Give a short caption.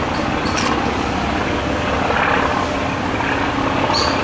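A steady low rumble of distant city traffic.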